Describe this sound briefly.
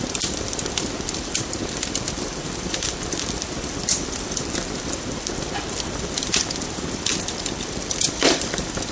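Fireplace fire crackling: a soft steady hiss with irregular sharp pops and snaps.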